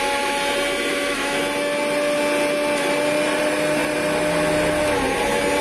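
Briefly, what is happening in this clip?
Sonali Crown 500-watt mixer grinder motor running with its small stainless steel jar fitted.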